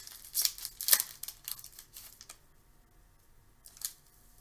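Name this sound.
card pack wrapper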